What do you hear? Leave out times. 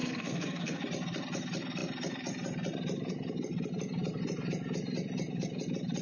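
Kawasaki HD3's standard-bore two-stroke single-cylinder engine running steadily at idle, with an even pulsing beat.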